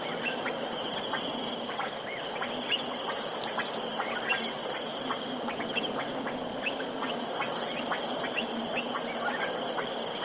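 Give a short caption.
Frogs and insects calling together: a steady high-pitched pulsing chorus, with many short sharp clicks scattered throughout and a faint low croaking now and then.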